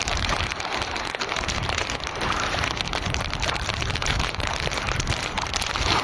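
Steady rushing noise of wind and choppy sea, with a patter of many small ticks through it.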